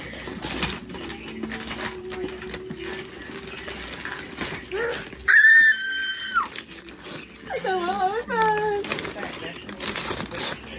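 Wrapping paper and gift box being torn open and rustled by hand, a constant crinkling and tearing throughout. About five seconds in, a loud, high, held squeal of excitement, the loudest sound, followed a couple of seconds later by a shorter wavering vocal exclamation.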